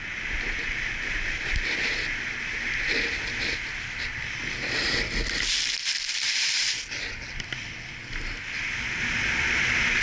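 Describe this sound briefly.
Snowboard edges carving and scraping over groomed snow, with a few louder scrapes as the board turns.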